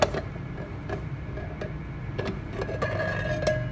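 The cylindrical outer shell of a Crazybaby speaker being slid up off its inner body, giving a series of light clicks and knocks. About three seconds in there is a short squeaky scrape.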